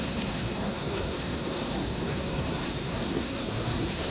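Steady, faint background hiss of room noise with no distinct event.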